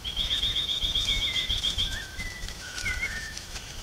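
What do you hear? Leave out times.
Tropical forest ambience.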